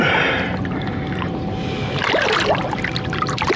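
Water splashing and sloshing against the side of a boat as a striped bass is let go by hand back into the water, in short bursts about half a second and two seconds in, with a faint steady hum underneath and a few sharp knocks near the end.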